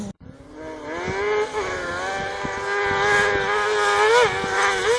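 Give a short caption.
Car-cross buggy's motorcycle-type engine revving hard, its pitch climbing and dropping with each gear change as it is driven flat out.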